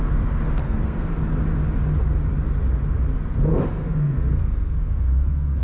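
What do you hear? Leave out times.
Ford Mustang Shelby GT350's 5.2-litre flat-plane-crank Voodoo V8 running with a low steady rumble.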